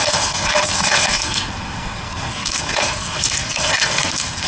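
Irregular sharp clicks and small rattles from handling a sewer inspection camera's push cable at its reel, with the loudest click about three seconds in.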